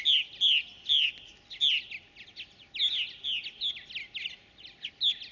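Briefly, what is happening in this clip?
Purple martins calling at a gourd nest.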